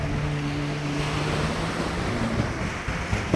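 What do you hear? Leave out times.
Jet ski engine droning steadily offshore.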